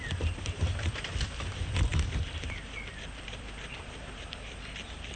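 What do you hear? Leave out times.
Guinea pig chewing and tearing fresh grass close to the microphone.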